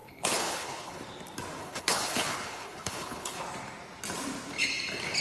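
Badminton rackets striking the shuttlecock in a rally, four sharp hits about a second or so apart, each ringing in the large hall. Shoes squeak briefly on the court floor near the end.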